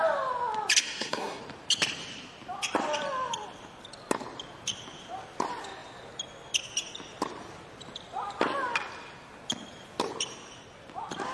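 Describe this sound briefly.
A long hard-court tennis rally: a serve.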